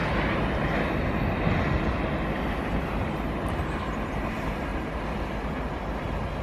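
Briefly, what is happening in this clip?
BNSF freight train of covered hopper cars rolling past behind its diesel locomotives, a steady rumble and rail noise that slowly fades as the train draws away.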